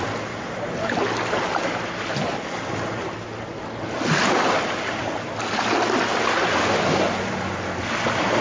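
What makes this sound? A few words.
waves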